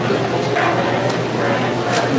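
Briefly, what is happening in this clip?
Background chatter of people in a taproom, with several sharp knocks and clinks spread through it as a plastic cup and a small beer glass are handled and set down on the bar counter.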